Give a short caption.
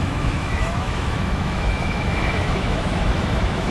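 Road traffic on a busy city street: cars, a pickup and motorcycles running past in a steady rumble of engines and tyres.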